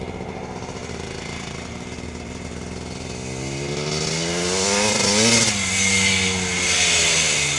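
Husqvarna 250 CR's two-stroke single-cylinder engine running under a rider. Its revs climb to a peak about five seconds in, then drop back and rise and fall again.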